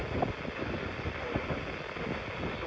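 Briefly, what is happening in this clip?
NOAA weather radio on 162.400 MHz putting out loud steady static hiss with crackling, the broadcast voice lost in the noise.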